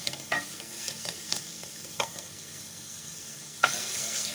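Spinach and minced meat (palak keema) sizzling as it is fried in a metal pot, with a spatula stirring through it and knocking sharply against the pot about six times, the loudest knock near the end.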